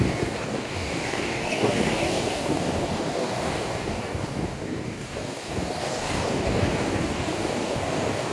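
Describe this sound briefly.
Small ocean waves breaking and washing up a beach, a steady rush that swells and eases as each wave comes in.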